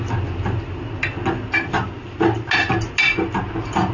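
A steel spoon clinking and scraping against a metal pot while stirring chopped spinach, in irregular knocks, the loudest a few taps about two and a half seconds in.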